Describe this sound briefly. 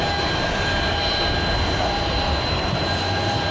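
Jet roar of a Boeing 787-8's Rolls-Royce Trent 1000 turbofans as the airliner climbs away after takeoff.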